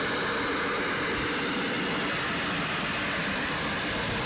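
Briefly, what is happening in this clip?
Steam locomotive at work: a loud, steady rush of noise with no clear beat.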